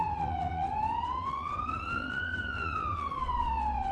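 Air-raid warning siren wailing, its pitch sliding slowly down, then up, then down again in a long even cycle.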